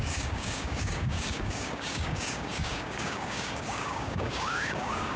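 Fishing pole being shipped back out over the water, the pole sections sliding and rubbing in a quick rhythm of about three strokes a second, with wind rumbling on the microphone.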